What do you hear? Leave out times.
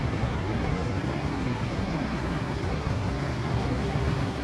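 Steady rushing of a wide waterfall cascading over rock ledges, a loud, unbroken wash of water noise.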